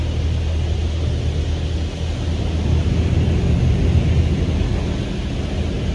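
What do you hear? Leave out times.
High-pressure water jets from a PDQ LaserWash 360 touchless car wash spraying the car, heard from inside the cabin.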